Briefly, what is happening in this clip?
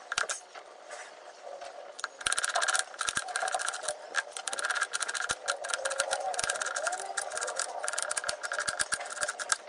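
Kitchen knife slicing red onion on a plastic cutting board: a run of quick cuts, each stroke a sharp tap of the blade on the board.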